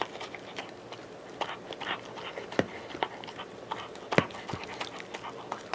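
Miniature dachshund eating soft mashed food from a plastic bowl: faint, irregular chewing clicks and smacks as its muzzle works in the bowl.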